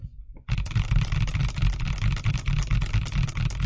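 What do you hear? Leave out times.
Fast typing on a Machenike K500F mechanical keyboard with G.Rule crystal translucent polycarbonate OEM-profile keycaps: a dense, steady clatter of keystrokes. It is broken by several brief cuts to silence.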